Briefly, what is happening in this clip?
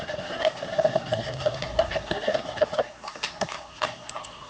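Spoon stirring in a paper cup of tea, with scattered light clicks and scrapes.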